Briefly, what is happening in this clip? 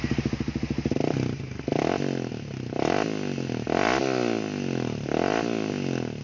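Yamaha Vixion single-cylinder four-stroke engine breathing through an SKR stainless racing slip-on exhaust with a cone tip, with a bassy note. It idles.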